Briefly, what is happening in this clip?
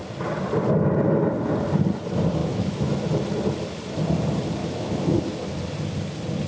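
Thunder.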